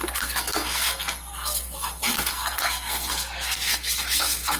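A small cardboard gift box being opened by hand: irregular scraping, tearing and rustling of cardboard and paper, with one louder stroke a little over two seconds in.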